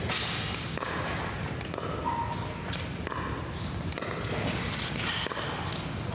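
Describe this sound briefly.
Pickleball paddles hitting the plastic ball in a doubles rally.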